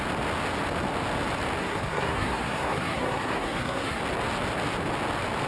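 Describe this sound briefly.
Steady rush of wind buffeting the microphone of a GoPro mounted on a Hobbyking Bixler RC plane in flight.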